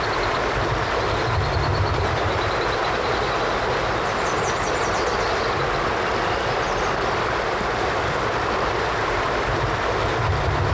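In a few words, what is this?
river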